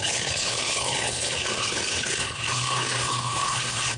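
Steel half-inch bullnose edging trowel scraping continuously along the edge of wet, freshly poured concrete, worked back and forth between the concrete and the bender board form to round a beveled edge.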